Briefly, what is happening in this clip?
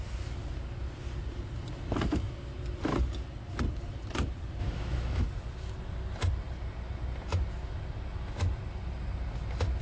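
Low steady hum of a Volvo V60 at idle.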